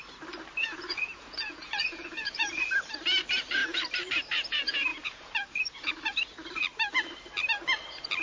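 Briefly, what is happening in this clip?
A flock of waterfowl, coots with teal and pintail ducks, calling continuously: many short high whistles and chirps overlap throughout.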